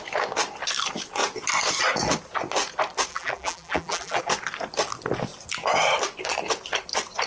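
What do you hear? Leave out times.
Close-miked chewing of a mouthful of crunchy vegetables and rice, with many small wet crunches and mouth clicks.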